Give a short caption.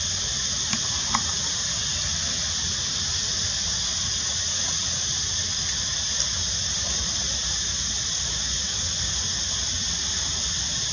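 Steady, high-pitched drone of an insect chorus in several unbroken bands, with a few faint ticks scattered through it.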